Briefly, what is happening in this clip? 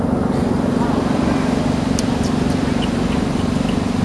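A steady low engine-like hum with an even level.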